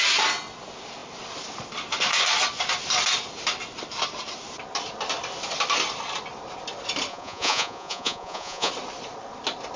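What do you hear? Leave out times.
Irregular clinks, knocks and rustling of things being handled, like camp cookware and utensils being moved about.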